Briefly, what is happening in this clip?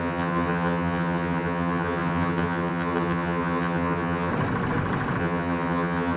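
An engine idling with a steady, even drone, unchanging throughout.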